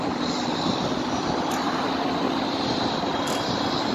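Crane's engine running steadily as it holds and lifts the rooftop unit: an even drone with a faint high whine.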